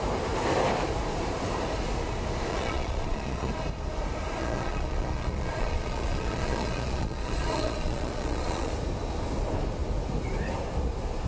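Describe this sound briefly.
A Class 66 diesel freight locomotive, with its two-stroke V12, growing louder as it approaches and passes beneath.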